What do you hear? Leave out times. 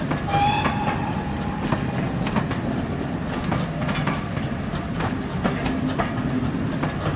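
Railway train running, its wheels clicking over the rail joints over a steady low rumble.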